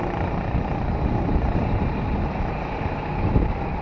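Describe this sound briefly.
Go-kart engine running hard through a lap.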